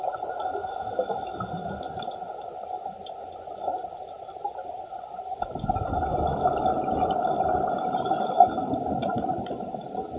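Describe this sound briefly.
Scuba regulator heard underwater.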